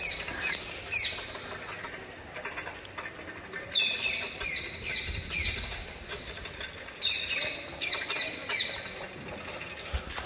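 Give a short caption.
Birds chirping in three bouts of quick, short, falling notes.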